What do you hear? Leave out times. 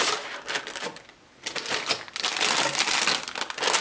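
Plastic bags crinkling and rustling as bagged plastic runners of a Bandai Master Grade model kit are handled in their cardboard box, with light clicks and clatter of the plastic parts.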